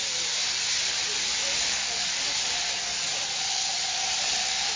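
A sheep-shearing machine handpiece runs steadily as it clips through a sheep's fleece, making a continuous high hiss.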